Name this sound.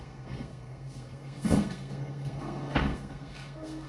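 cupboard door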